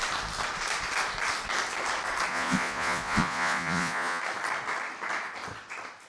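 Audience applauding, many hands clapping at once; the applause dies away about five and a half seconds in.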